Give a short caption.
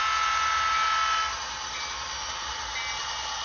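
Train sounds from a model railway.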